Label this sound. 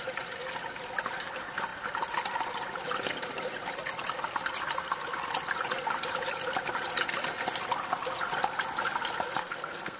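stream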